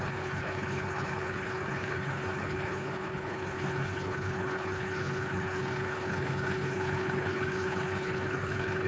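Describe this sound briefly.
Bauer B12 35 mm cinema projector running: a steady mechanical hum with a constant tone from its motor and film-transport mechanism.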